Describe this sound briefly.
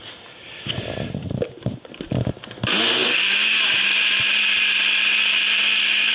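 A few sharp knocks and some clatter as yogurt is spooned into the jar.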